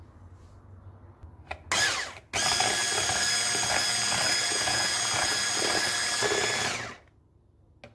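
Electric hand mixer beating eggs and sugar in a bowl. It gives a short burst about one and a half seconds in, stops briefly, then runs steadily at one speed for about four and a half seconds before switching off.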